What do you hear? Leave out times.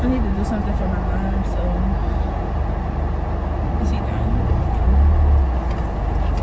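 Steady low rumble of a car heard from inside the cabin, with faint indistinct voices and a few light clicks.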